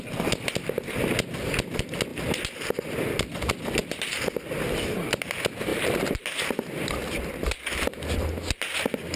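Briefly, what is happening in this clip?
Gunfire in irregular cracks and bursts, mixed with boots scrambling and crunching over loose rock and stones.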